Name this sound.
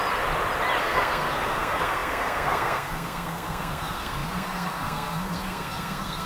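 outdoor ambience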